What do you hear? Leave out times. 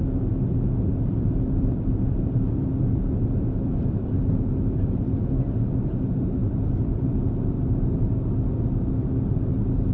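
Steady drone of an Airbus A330-300 airliner in flight, jet engines and airflow heard inside the passenger cabin, with a steady low hum running through it.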